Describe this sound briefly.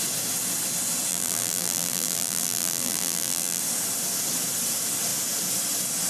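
Metal-cutting torch cutting through thick steel plate, a loud steady hiss of the gas jet as it throws sparks.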